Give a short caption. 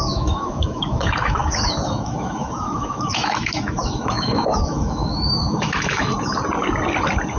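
Water dripping and splashing lightly around a stand-up paddleboard as the paddle dips, with a bird chirping repeatedly in short high notes.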